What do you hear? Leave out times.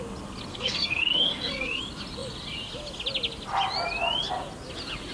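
Several birds singing at once.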